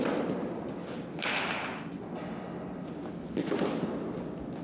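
Softballs hitting the turf and the catcher's mitt and protective gear in a blocking drill: a pair of sharp knocks just after the start, a single one a little under one and a half seconds in, and another pair about three and a half seconds in.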